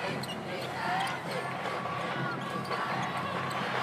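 Basketball game sound on a hardwood court: a ball bouncing and sneakers squeaking in short chirps over steady crowd chatter in a large arena.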